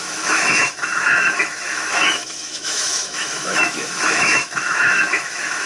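Loud hiss from an amplified audio recording, with a faint, garbled voice-like sound swelling out of it several times. It is presented as an EVP, a ghost voice said to say "What the heck happened to me?"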